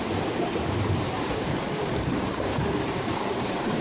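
Steady splashing of several children kicking freestyle across a swimming pool.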